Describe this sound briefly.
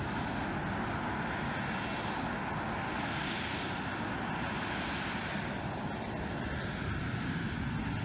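Harrier jump jet hovering, its Pegasus turbofan running loud and steady.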